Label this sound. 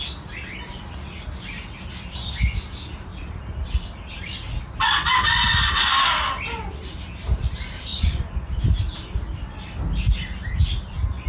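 rooster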